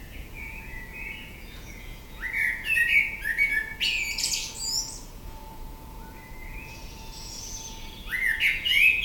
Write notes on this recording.
amsel, blackbird, vogelweide, waltherpark, st. Nikolaus, mariahilf, innsbruck, stadtpotentiale 2017, bird lab, mapping waltherpark realities, kulturverein vogelweide